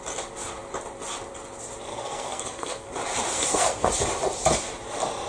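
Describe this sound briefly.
Scissors cutting through roller-blind fabric: many short, faint snips.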